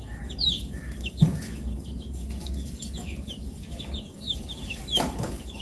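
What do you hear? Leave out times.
Young chicks peeping, a steady stream of short high cheeps. A few sharp knocks stand out.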